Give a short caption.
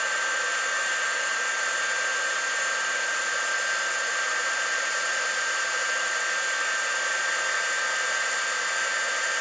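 Handheld embossing heat gun running steadily, a fan's rush with a thin high whine, as it melts ultra thick embossing enamel.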